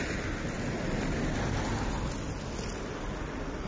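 Steady rushing street noise: road traffic and wind rumbling on the phone's microphone, with no clear single event.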